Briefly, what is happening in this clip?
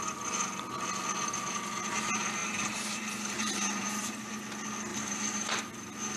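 Stepper motors of a custom-built large-format gantry 3D printer driving the print head through a dry run without filament: a steady mechanical whine with several fixed tones.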